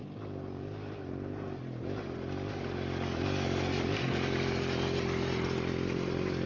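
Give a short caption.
Kawasaki KLX 140G dirt bike's 144cc air-cooled single-cylinder four-stroke engine under way on a dirt trail. Its note rises and drops a few times with the throttle. It grows louder as the bike approaches and passes.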